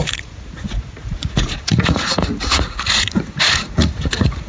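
Clear plastic tubing, wrapped in a scrap of plastic bag as thread seal, being twisted by hand into a threaded black iron pipe fitting: irregular crinkling, creaking and scraping of plastic on the threads, loudest about three and a half seconds in. The fitting's threads are being forced to cut into the soft tubing.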